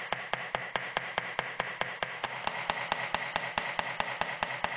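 Small hammer tapping rapidly and evenly, about five strikes a second, peening a pin in an old Swiss Army knife's handle against a steel horn anvil. Each strike rings metallically, and the tapping stops abruptly at the end.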